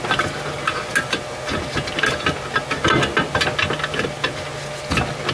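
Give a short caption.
Scattered small clicks, taps and scrapes of metal and plastic lumbar-support parts being worked into a truck seat's back frame by hand.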